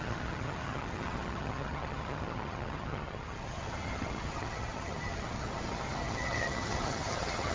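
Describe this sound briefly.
Traffic on a wet city street: a steady hiss of tyres and rain.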